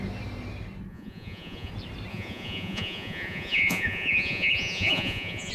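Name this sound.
bird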